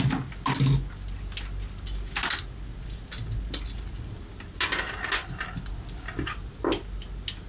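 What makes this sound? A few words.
cordless drill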